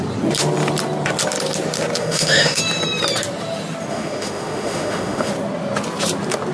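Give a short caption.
Matte black vinyl wrap film rustling and crackling as it is stretched and pressed by hand over a scooter's front panel.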